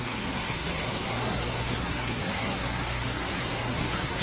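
Indoor market ambience: a steady low hum under faint, indistinct crowd chatter, with a short click near the end.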